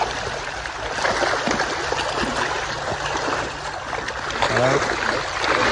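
Water churning and splashing continuously as a crowd of large tilapia thrash in a net hauled up tight in a fish cage, with a low steady hum underneath for the first few seconds.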